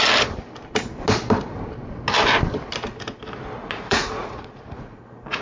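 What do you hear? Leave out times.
LEGO plastic pieces clicking: scattered sharp clicks and short rattles as loose pieces are picked from a pile on a hard tabletop and small tiles are pressed onto the model.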